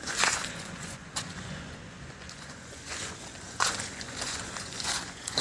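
Footsteps on wet, gritty pavement: irregular scuffs and clicks, with one sharper click near the end.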